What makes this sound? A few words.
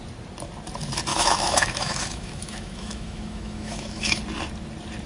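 biting food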